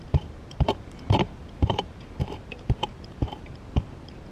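Prospecting pick chopping down into packed quartz gravel and soil, with about two strikes a second, the loudest a little over a second in.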